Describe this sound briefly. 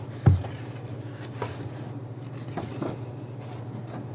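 Steady low hum through a lectern microphone, with a few short knocks and rustles of handling at the podium.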